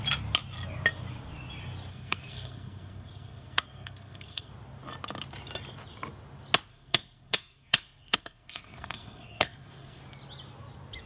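Hand hammer striking a hot forged axe head on a steel mandrel at the anvil, shaping its eye. There are a few scattered light taps at first, then a quicker run of about six sharp metallic strikes between six and a half and nine and a half seconds in, under a low steady hum that fades partway through.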